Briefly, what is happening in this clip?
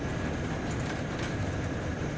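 Cabin sound of a Volvo B8RLE bus on the move: its six-cylinder diesel and road noise make a steady rumble, with a thin steady whine above it and a few faint rattling clicks.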